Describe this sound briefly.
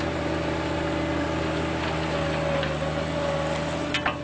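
A John Deere 1025R compact tractor's three-cylinder diesel engine runs steadily under load, driving a PTO flail mower through tall grass. A few sharp clicks cut through.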